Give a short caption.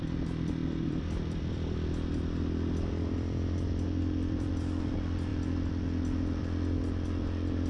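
Hawk 250cc dual-sport motorcycle's single-cylinder four-stroke engine running under way, its valve lash freshly adjusted.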